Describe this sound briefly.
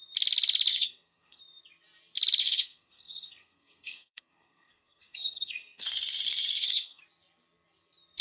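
Prenjak lumut (tailorbird) lure call.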